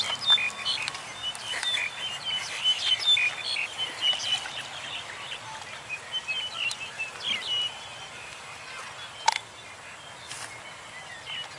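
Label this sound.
bird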